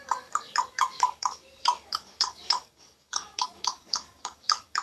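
African grey parrot making a fast series of sharp clicks, about four a second, in two runs with a short break in the middle.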